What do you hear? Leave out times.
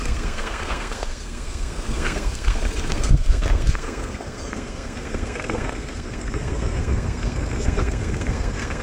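Mountain bike descending a downhill trail at speed: wind noise on the microphone over the steady rush and rattle of tyres and bike on dirt, broken by frequent knocks.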